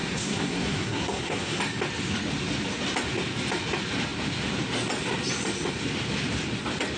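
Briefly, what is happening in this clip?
Freight train's covered wagons rolling past on the next track, a steady loud rumble of steel wheels with frequent clicks as they cross the rail joints.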